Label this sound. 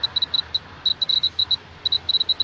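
dosimeter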